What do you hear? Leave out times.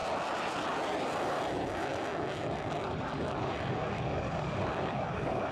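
Lockheed Martin F-35A's single Pratt & Whitney F135 turbofan at takeoff power: a loud, continuous jet roar with a high steady whine as the jet lifts off and climbs away.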